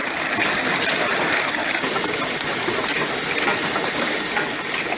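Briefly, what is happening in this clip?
Automatic bottle-capping line running: a steady mechanical whirr with frequent light clicks and clatter as plastic caps are fed and jars are indexed and capped.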